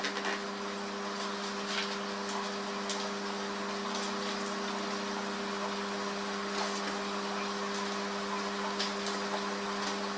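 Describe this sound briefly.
Metal shelf parts being handled during assembly: scattered light clicks and taps of steel tubes and fittings over a steady hiss.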